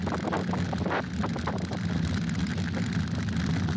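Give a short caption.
Wind buffeting a handlebar-mounted phone's microphone while a mountain bike rolls along a rough dirt road.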